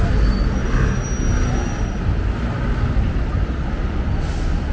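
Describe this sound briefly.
City street traffic.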